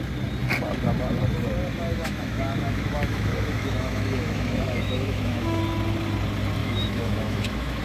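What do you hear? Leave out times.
A vehicle engine idling steadily.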